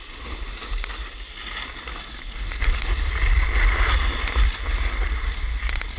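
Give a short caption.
Snowboard sliding and scraping over packed snow down a run, a hiss that swells and fades with each turn.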